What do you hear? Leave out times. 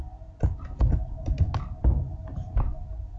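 Irregular clicks from a computer mouse and keyboard as text is selected, copied and pasted into a terminal, with a faint steady hum underneath.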